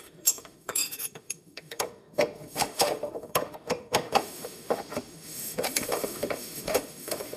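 Small open-end wrench clinking on the hex bolt of a refrigerator's front levelling leg as it is worked round to adjust the height: a string of light metallic clicks and taps.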